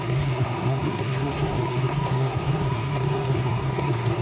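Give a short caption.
Steady hum of a motor-driven fan, such as a kitchen extractor, running unchanged, with a low drone and a thin constant whine above it.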